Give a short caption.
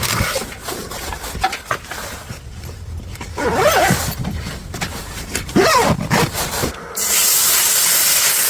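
Nylon gear bags rustling and rubbing, with scrapes and knocks, as gear and a wooden plate are pulled out while unpacking.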